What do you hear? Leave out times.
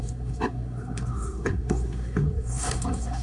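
Cardstock being folded and creased by hand on a tabletop: scattered paper rustles, light taps and scrapes, with a bone folder pressed and drawn along the folds. A low steady hum lies underneath.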